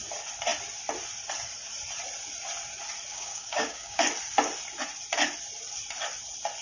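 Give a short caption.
Masala paste frying in oil in a kadhai being stirred.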